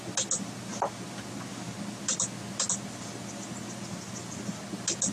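Sparse clicks of computer keyboard keys, about half a dozen, several in quick pairs, as numbers are typed into an image-editor dialog, over a faint steady low hum.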